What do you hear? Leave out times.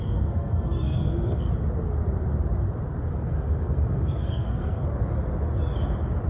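Small birds chirping over and over, short high notes often sweeping downward, over a steady low rumble.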